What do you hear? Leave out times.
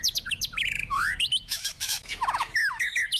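White-rumped shama (murai batu) giving fast, aggressive fighter calls.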